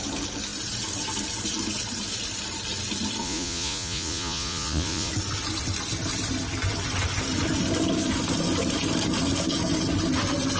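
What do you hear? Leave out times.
Kitchen faucet running into a stainless steel sink.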